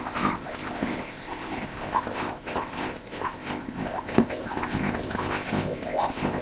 Montagnole, France - Horses eating
Coming back from the mine, we found horses near the car, looking at us. We gave them green grass, it was so good ! Sometimes drinking, sometimes with the flies.